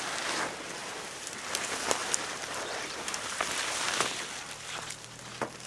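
Evergreen branches rustling and scraping against a person and camera pushing through dense young fir trees, with scattered sharp snaps of twigs breaking.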